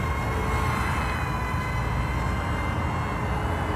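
Kai Deng K130 mini egg quadcopter flying, its motors and propellers giving a steady high whine of several held tones, with wind rumbling on the microphone.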